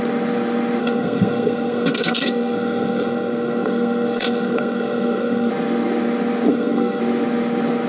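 Glass jar being handled while cabbage is packed into it: a quick cluster of sharp clinks about two seconds in, then a single sharp clink a couple of seconds later, over a faint steady hum.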